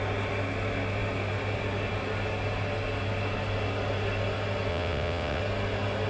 Berlin Bürknerstr., backyard window - the gas heating in my kitchen
cold early winter day. the gas heating in my kitchen produces an interesting range of sounds during operation. you hear 3 modes: on, idle, off. mic close to the device. very distant outside sounds in the end, maybe through the chimney.
Berlin, Germany